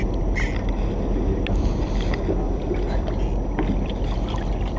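Steady low rumble of a small boat on the water, with a few light clicks and taps scattered through it.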